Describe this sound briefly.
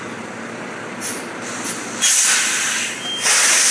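Tractor-trailer backing up.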